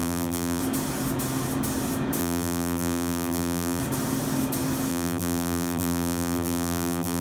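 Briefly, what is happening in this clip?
Top-fed Emerald spray gun hissing as it lays down clear coat, in two passes.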